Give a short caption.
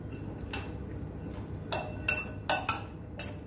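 Metal spoon clinking against a glass bowl while stirring a dry snack mix.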